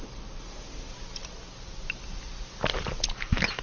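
A very quiet pause with a faint low hum and a few soft mouth clicks, growing a little busier about three seconds in.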